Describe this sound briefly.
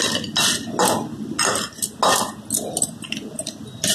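Metal fork clinking and scraping on a ceramic plate, with the rustle of crisp fried peel chips being tossed in spices.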